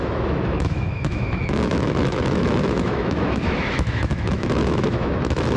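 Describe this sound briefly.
Castillo-style aerial fireworks barrage: many shells bursting in a dense, unbroken stream of bangs and crackle with no pauses.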